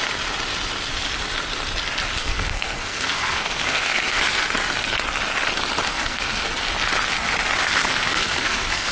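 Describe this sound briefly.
Bicycle tyres rolling over gravel: a steady crunching hiss with a few sharp clicks of stones now and then.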